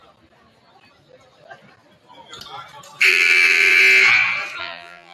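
Gym scoreboard buzzer sounding once for about a second, with a strong echo trailing off in the gym; it signals the end of a timeout as the players return to the court.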